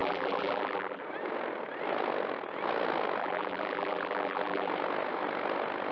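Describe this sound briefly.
E-flite Air Tractor 1.5 m electric RC plane's brushless motor and propeller running while taxiing, heard from an onboard microphone in the propeller wash.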